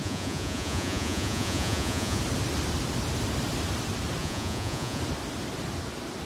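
Ocean surf breaking and washing over a rocky shore, a steady rush that swells through the first few seconds and eases after about five seconds.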